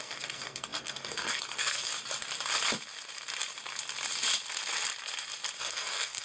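Clear plastic wrapping crinkling as it is pulled off a bundle of small plastic bags of diamond-painting drills. The bags rustle against each other, with one sharper click a little over two and a half seconds in.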